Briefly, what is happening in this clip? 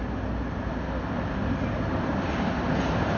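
City street traffic.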